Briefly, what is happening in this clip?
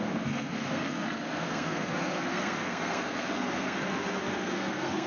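A pack of Pro Truck race trucks racing, their engines running hard together, the pitch rising and falling as they pass and go round the turns.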